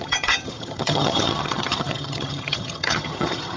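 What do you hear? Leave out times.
A metal ladle stirring snails in their shells and vegetables in a pot of boiling soup, with shells and ladle clacking against the metal pot.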